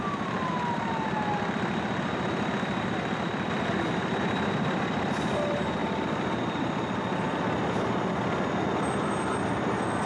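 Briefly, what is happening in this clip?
Fire engines rolling past with their diesel engines running.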